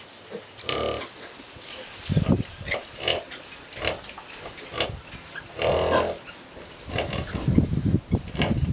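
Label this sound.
pig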